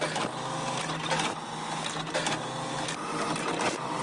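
Automatic waistband-elastic joining machine running a test cycle after repair: its sewing head stitching in short runs over a steady low hum, with irregular sharp mechanical clicks from its clamps and cutter.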